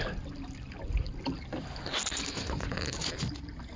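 Water trickling and lapping along the hull of a wooden Mirror dinghy under sail, with a short burst of clicking knocks about two seconds in.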